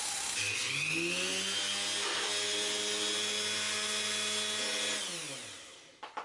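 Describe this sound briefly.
Small electric rotary carving tool with a disc grinding bark off a wooden branch.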